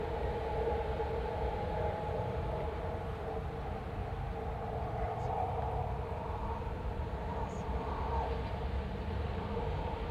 Cetatuia Park, Klausenburg, Rumänien - Cluj, Fortress Hill project, water fountain sculptures
At the temporary sound park exhibition with installation works of students as part of the Fortress Hill project. Here the close up recorded sound of the water fountain sculpture realized by Raul Tripon and Cipi Muntean in the third tube of the sculpture. In the background strett traffic.
Soundmap Fortress Hill//: Cetatuia - topographic field recordings, sound art installations and social ambiences